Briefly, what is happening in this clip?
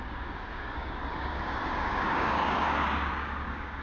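Road traffic.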